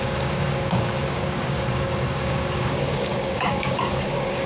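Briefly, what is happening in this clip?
Metal ladle scooping and pouring soup broth in a stainless steel pot.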